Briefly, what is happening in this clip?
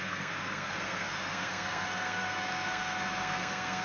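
A vacuum cleaner and a hair dryer running together as a load of about 10 A, a steady motor and fan noise.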